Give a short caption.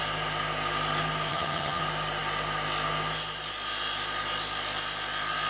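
Scroll saw running, its reciprocating blade cutting through a thick tape-wrapped wooden block: a steady motor hum under the blade's fast rasping.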